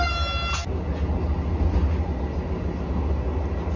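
Running noise of the Vande Bharat Express electric train set heard from on board at speed: a steady low rumble under an even roar. In the first second a short high tone sounds and cuts off abruptly.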